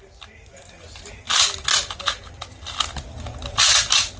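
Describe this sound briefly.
Plastic clicking of a Mofang MF2 2x2 speed cube being turned by hand: sharp, irregular clicks in short runs with pauses between them.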